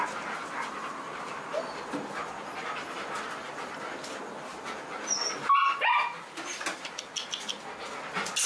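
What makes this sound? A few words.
dog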